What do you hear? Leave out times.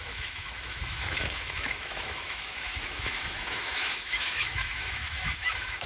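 Bicycle tyres rolling through wet slush and mud, a steady wet crackling hiss.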